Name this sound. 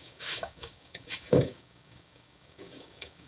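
fridge magnets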